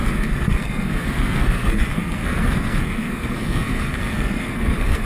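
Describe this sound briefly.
Wind rushing over a head-mounted GoPro's microphone while skiing downhill, a steady low rumble, with the hiss of skis sliding and carving on packed snow.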